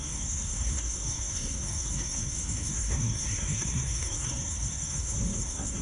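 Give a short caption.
A steady, high-pitched insect chorus, pulsing finely, over a low rumble.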